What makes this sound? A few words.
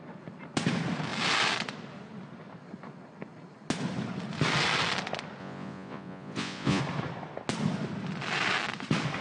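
fireworks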